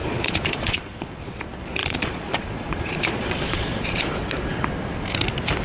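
Small Victorinox Swiss Army knife blade whittling a wooden stick to a point: a series of short, faint scraping cuts with pauses between. The blade is dull and badly needs a whetstone.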